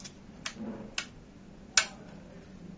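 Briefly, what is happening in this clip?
Sharp plastic clicks and taps from a ring light being handled while a charging cable is worked into its port. There are four main clicks.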